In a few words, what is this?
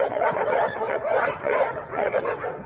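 dog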